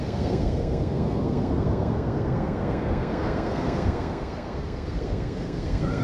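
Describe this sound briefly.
Ocean surf breaking and washing up a sandy beach.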